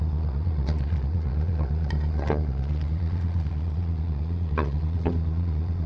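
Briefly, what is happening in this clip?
Pickup truck engine idling steadily, with a few short clicks over it.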